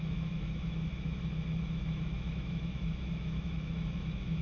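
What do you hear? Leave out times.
Light training aircraft's piston engine and propeller droning steadily, heard inside the cockpit. It is an even, unchanging drone with a strong low hum and faint steady whines higher up.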